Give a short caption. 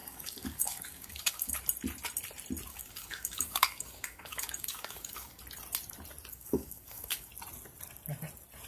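Puppy gnawing on a raw chicken drumstick, bone and all: irregular wet crunches and clicks of teeth on meat and bone.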